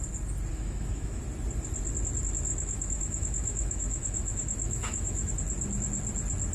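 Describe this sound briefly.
A steady, high-pitched insect trill, like a cricket's, runs on without pause over a low, continuous rumble.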